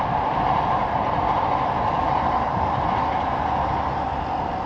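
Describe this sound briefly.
A 16-car Shinkansen bullet train running past on an elevated viaduct: a steady rushing hum with a strong mid-pitched tone.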